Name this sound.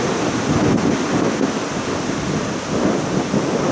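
wind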